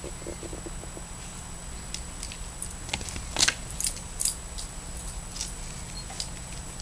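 Dogs playing and wrestling: scattered light clicks and clinks of collar tags and scuffling, with a short run of rough pulses near the start and a sharper click a little over halfway through, over a steady low hum.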